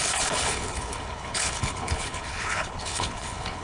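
Hands handling small objects on a wooden desk: a short rustle near the start, then a few light separate taps and clicks as the plastic dashcam is picked up.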